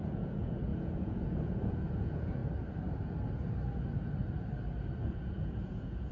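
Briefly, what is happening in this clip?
Sotetsu 10000 series electric commuter train heard from inside the passenger car while running: a steady rumble of wheels on rail with a faint steady whine from its Mitsubishi IGBT VVVF traction drive.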